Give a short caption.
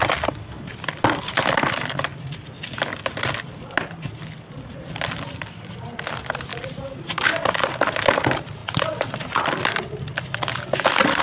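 Dry sand-cement chunks crunching and crumbling in bare hands over a plastic tub.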